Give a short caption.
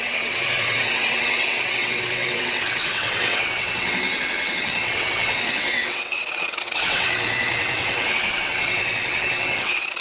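DeWalt rotary polisher with a wool pad running at a low speed of about 600 RPM while buffing polish into car paint: a steady electric-motor whine with a low hum underneath.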